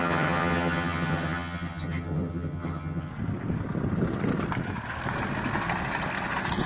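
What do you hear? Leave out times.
Kubota M6040 tractor's diesel engine running steadily under load as the tractor works through paddy mud.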